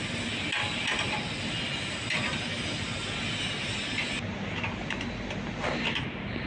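A spanner clinking against steel nuts and a bolted flange as the nuts are worked: a string of sharp metallic clinks at irregular intervals, the loudest about half a second in, over a steady background hum.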